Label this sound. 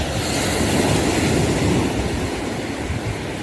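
waves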